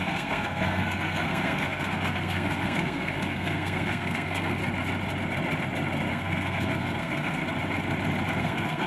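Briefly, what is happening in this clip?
Kubota DC-70 Plus rice combine harvester running steadily while it cuts rice: its diesel engine and threshing machinery keep up a continuous hum.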